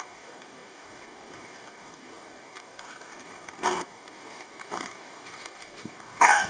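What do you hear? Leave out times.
Puppy barking in short, high-pitched barks.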